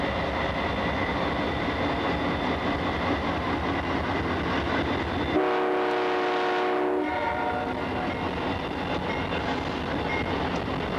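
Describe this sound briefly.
CN freight train passing close by: the steady rumble of its diesel locomotives and rolling railcars.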